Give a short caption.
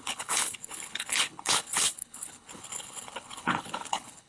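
Bubble wrap crinkling and rustling as it is pulled open and peeled off a small box by hand, in irregular crackles.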